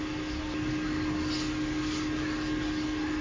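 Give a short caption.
Steady electrical hum of a stick (arc) welding machine, with a few short crackles as the welder strikes brief tack welds on the galvanised-iron cart frame.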